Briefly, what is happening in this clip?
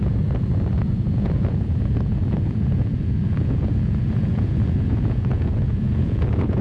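Heavy wind rush on the microphone of a sport motorcycle riding at highway speed.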